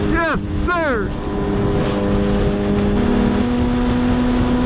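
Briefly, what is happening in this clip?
Suzuki Hayabusa's inline-four engine running steadily at highway speed, with wind and road noise on the microphone.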